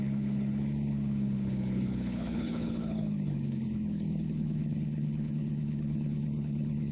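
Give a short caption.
Fishing boat's engine running steadily.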